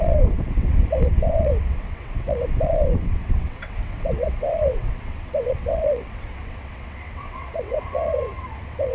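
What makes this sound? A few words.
dove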